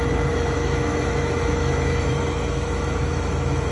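Woodshop machinery, the planer and its dust collector, running steadily with no board feeding through: an even drone with a constant hum and a steady mid-pitched tone.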